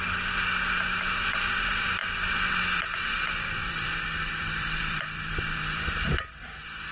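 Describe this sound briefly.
1971 Thiokol snowcat's engine running as the machine drives along, its speed falling and rising a few times, with scattered knocks and rattles from the moving machine.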